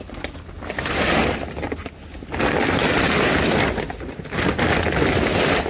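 Soil-and-compost mix being poured into a garden container, coming in three long rushes of about a second each.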